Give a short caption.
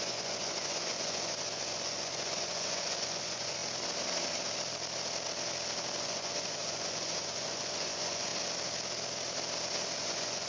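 Piper Cherokee Arrow's piston engine and propeller running steadily in flight, heard from inside the cabin with a constant hiss of airflow over it.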